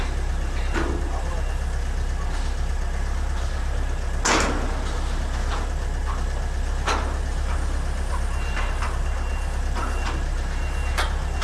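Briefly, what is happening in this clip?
Heavy equipment engine running steadily with a low rumble.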